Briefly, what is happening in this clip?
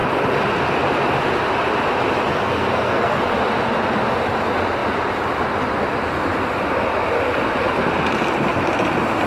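Model trains running on the layout: a steady rumble and whir of small wheels on rail and electric motors.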